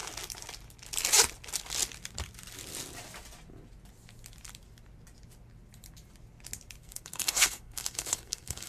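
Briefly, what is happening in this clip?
Foil trading-card pack wrappers crinkling and tearing as packs are ripped open, with cards handled in between. The crinkling comes in repeated bursts.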